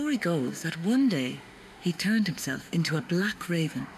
Lough gur, Co. Limerick, Ireland - Lough gur Visitor centre
In the newly refurbished visitor centre, audio guides are available with facts, stories and myths about the Lough Gur area.
County Limerick, Munster, Republic of Ireland